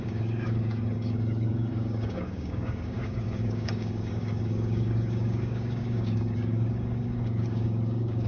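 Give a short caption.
Car engine running under load as the car climbs a snowy slope, heard from inside the cabin.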